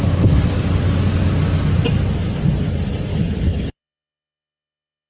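Steady low rumble of a car engine idling, with a couple of light clicks, cut off to dead silence about three and a half seconds in.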